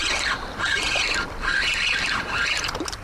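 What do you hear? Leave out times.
Spinning reel being cranked to bring in a hooked fish, a whirring that comes in short repeated runs, over a low wind rumble on the microphone.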